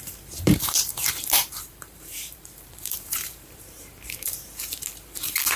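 Slime and its container being handled as the next slime is brought out: a few short crackling, tearing handling noises and clicks with quiet gaps between.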